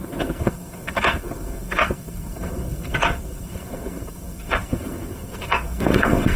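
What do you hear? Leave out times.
Kitchen knife dicing an onion on a cutting board.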